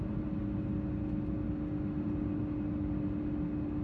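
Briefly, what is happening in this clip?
Cabin noise of an Airbus A330-300 climbing after takeoff: a loud, steady rumble of jet engines and airflow heard inside the cabin.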